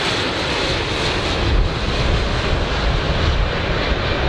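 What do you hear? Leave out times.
Airbus A400M's four turboprop engines as the aircraft flies low past.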